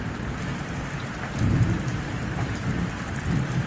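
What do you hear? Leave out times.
Steady rain falling, with sharp ticks of single drops, over a low rumble of thunder that swells and fades several times.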